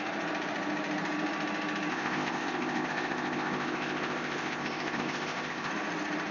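1K62 screw-cutting lathe running steadily, a constant machine hum with a steady whine.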